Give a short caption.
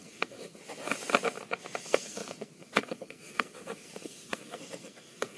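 Handwriting: a pencil scratching in quick strokes, with many short sharp taps and clicks as it hits and lifts off the writing surface.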